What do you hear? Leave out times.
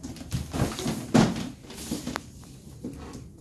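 Gift-wrapping paper being torn and crumpled by hand off a cardboard box: scattered crinkles and taps.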